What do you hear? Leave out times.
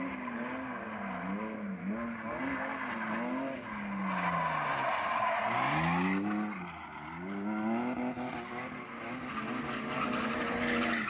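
BMW E36's 3.0-litre M54B30 straight-six revving up and down again and again as the car drifts, with the rear tyres squealing and skidding in bursts.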